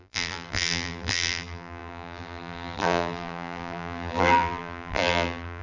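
About six sharp clicks and knocks at a gas cooker, irregularly spaced, each with a short ring, the loudest about five seconds in, as the burner is readied for heating oil.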